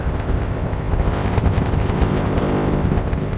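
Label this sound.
wind noise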